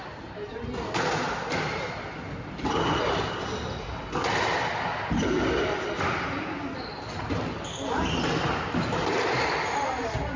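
Squash rally: the ball cracking off rackets and the court walls every second or so, each hit echoing in the enclosed court, with a heavier thud near the middle. The hits stop about nine and a half seconds in as the point ends.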